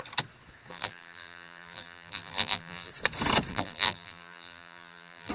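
Scattered sharp clicks and knocks of controls being handled in a car's cabin while the engine is silent. Near the end, a low rumble sets in as the Hyundai's engine starts.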